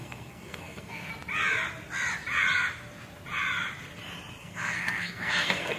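Crows cawing, about six short, faint caws spread over a few seconds, starting about a second in.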